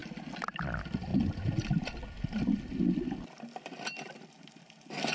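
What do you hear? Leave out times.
Water sloshing and bubbling around an action camera at and below the sea surface, with scattered sharp clicks and knocks.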